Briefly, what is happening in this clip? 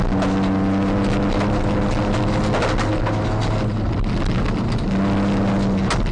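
In-car sound of a Ford Fiesta ST150 rally car's 2.0-litre four-cylinder engine driven hard on a wet gravel stage.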